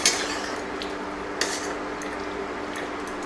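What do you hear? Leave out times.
Metal spatula knocking and scraping against a steel kadhai while stirring a watery curry, with five sharp clinks spread through the stirring.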